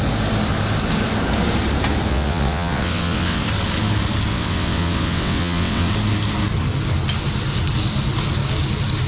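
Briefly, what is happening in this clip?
Meat sizzling on a hot cast-iron sizzling plate: a steady frying hiss over a low, continuous rumble.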